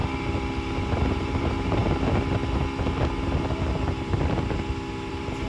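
Mercury outboard motor running steadily at speed under load, towing a water-skier, with wind rumbling on the microphone.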